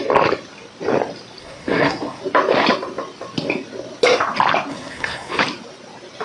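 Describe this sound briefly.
A man gulping down a large glass of cold brew black coffee without stopping, close to the microphone.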